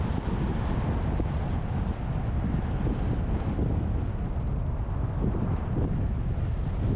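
Wind buffeting the microphone of a hood-mounted camera on a moving car: a loud, steady low rumble mixed with road noise.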